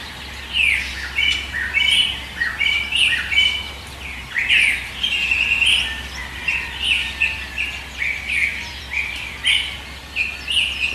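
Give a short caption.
Several songbirds singing in a dawn chorus: quick chirping notes and short rapid trills overlapping one another.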